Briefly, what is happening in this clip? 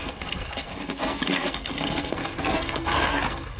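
Mountain bike riding over a rough dirt and gravel trail: tyres crunching, with the frame and parts rattling and clicking over the bumps.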